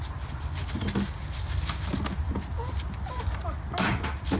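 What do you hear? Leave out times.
Two dogs pawing and nosing at a plastic garden hose reel, their claws scrabbling and knocking on the plastic housing as they try to get at a chipmunk hiding inside.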